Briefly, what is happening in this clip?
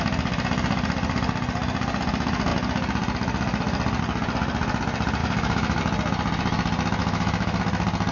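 John Deere two-cylinder tractor engine running under heavy load as it drags a weight-transfer sled, a steady, fast, even beat that holds at one pitch.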